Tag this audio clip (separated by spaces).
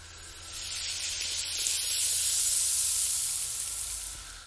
hose nozzle sea-spray ship spray water